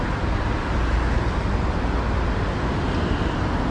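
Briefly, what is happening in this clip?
Steady city road traffic on wet asphalt: a continuous mix of tyre hiss and engine rumble, with no single vehicle standing out.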